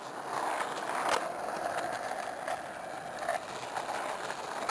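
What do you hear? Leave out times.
Skateboard wheels rolling over concrete, a steady rumble broken by a few sharp clacks.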